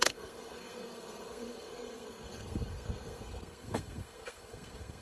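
A large colony of honeybees buzzing around an opened hive, a steady hum that holds one pitch. A sharp knock sounds about a quarter second in, the loudest thing heard, and a softer one about four seconds in as the wooden hive box is handled.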